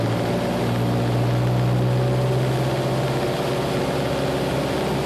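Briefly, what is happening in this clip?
Grumman American AA-1 Yankee's four-cylinder Lycoming O-235 engine and propeller, heard from inside the cockpit. It runs steadily at low power.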